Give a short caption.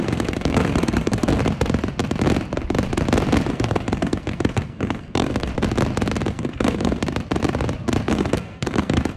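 Aerial fireworks bursting in a dense, unbroken barrage, one sharp bang tumbling over the next with no pause between them.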